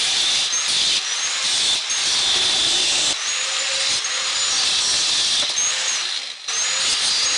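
Angle grinder with an abrasive cut-off wheel cutting through a hard steel rod: a steady, high hiss with a faint whine, dipping briefly about two-thirds of the way through.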